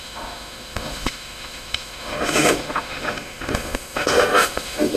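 Close-up eating sounds of jajangmyeon (black bean noodles): a few sharp clicks early on, then wet slurping of noodles into the mouth and chewing in short bursts from about halfway through.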